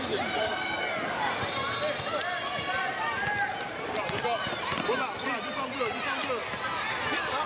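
A basketball being dribbled on a hardwood court, with short impacts scattered through, amid the overlapping voices of players and spectators in a gym.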